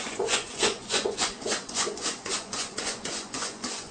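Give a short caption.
Packaging being unwrapped by hand.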